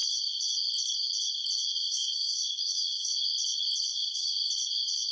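Crickets chirping in a steady, rapid rhythm of several pulses a second, thin and high-pitched.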